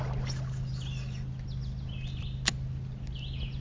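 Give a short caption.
A steady low motor hum throughout.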